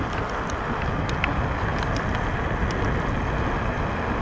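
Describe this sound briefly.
Wind rushing over the microphone of a moving bicycle, with a steady low rumble from riding on a paved path and a few light clicks and rattles.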